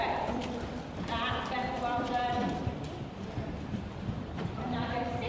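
A pony's hooves clip-clopping in irregular knocks, with people talking indistinctly in the background.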